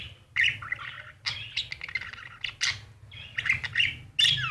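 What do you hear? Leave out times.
A budgerigar and an Indian ringneck parakeet chirping and squawking at each other in short bursts.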